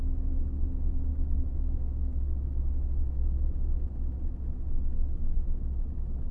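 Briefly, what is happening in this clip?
A truck driving along a highway, heard from inside the cab: a steady, loud low rumble of engine and road noise with a faint drifting hum.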